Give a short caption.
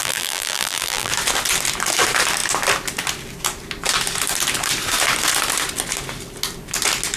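Small clear plastic zip bags of round diamond-painting drills crinkling as they are handled and turned, in irregular bouts with a short lull early on.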